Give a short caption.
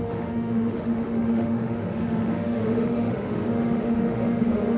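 Kyotei racing boats' two-stroke outboard motors running at speed, a loud steady drone that holds nearly one pitch with slight wavers.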